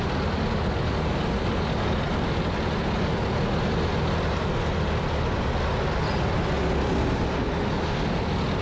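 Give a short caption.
Small racing kart engine running hard at racing speed, a loud steady drone heard from a microphone mounted on the kart, with dirt and wind noise mixed in.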